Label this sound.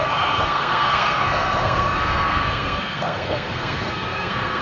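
jet engine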